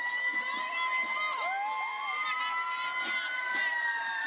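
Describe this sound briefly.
Several emergency-vehicle sirens wailing at once, loud. Their pitches sweep slowly up and down and overlap, with quicker warbling passages, and they start suddenly.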